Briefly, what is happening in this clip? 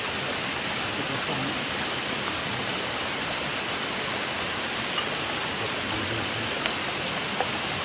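Steady rush of running water from a forest stream, with a few faint clicks.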